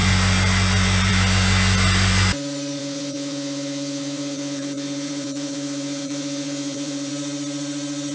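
Pfeiffer rotary vane vacuum pump switched on and running loudly while it pulls the air out of a sealed glass flange. About two and a half seconds in it drops suddenly to a quieter steady hum, running near its base pressure of about 0.05 mbar.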